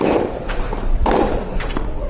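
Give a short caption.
Tennis ball struck back and forth by rackets in a rally.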